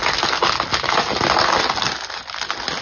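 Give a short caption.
Strip of small plastic bags of diamond painting drills crinkling and crackling as it is handled and unfolded.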